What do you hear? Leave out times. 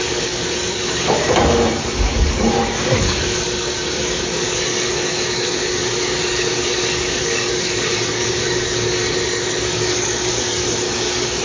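Trident TR 45E CNC drilling-tapping center running with a steady hum and a constant tone.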